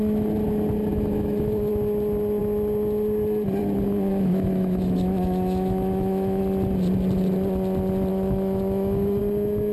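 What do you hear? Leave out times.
Sport motorcycle engine running hard at high revs, heard from a camera mounted on the bike, with wind rushing past.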